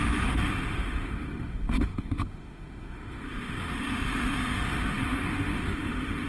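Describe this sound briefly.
Wind rushing over the camera microphone during a parachute descent, swelling and easing.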